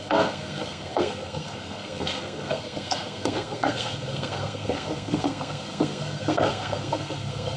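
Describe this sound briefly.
A wooden spatula stirs and scrapes a thick shredded filling around a stainless steel saucepan.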